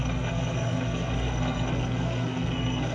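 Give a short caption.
South Bend metal lathe running steadily under power during a thread-cutting pass, a steady hum with a high whine.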